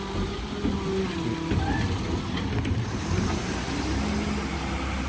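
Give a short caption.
Mercedes Econic refuse truck with a Geesink Norba body: its diesel runs, and a couple of sharp knocks come from a wheelie bin meeting the Terberg bin lifter.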